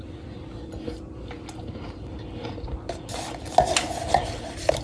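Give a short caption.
Close-up crunchy chewing and biting of powdery crushed ice: irregular sharp crunches, some loud and separate, others in quick clusters.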